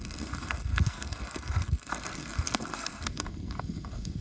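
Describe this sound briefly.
Small campfire of dry twigs and kindling crackling, with sharp snaps and pops over a steady rush of flame.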